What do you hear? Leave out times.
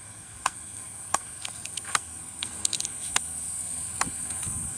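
A knife chopping into the husk of a green coconut.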